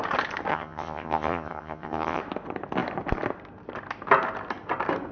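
Flour packet crinkling and crackling as it is opened and handled, with irregular taps.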